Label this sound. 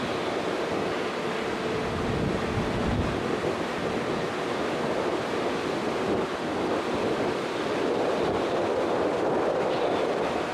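jet engine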